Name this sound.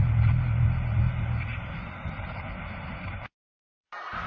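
rumble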